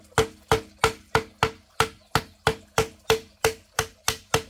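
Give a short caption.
Nails being hammered into split-bamboo slats on a bamboo-pole frame.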